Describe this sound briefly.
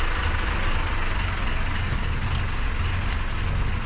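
Twin Sabre 225L marine diesel engines running steadily, a deep, even rumble.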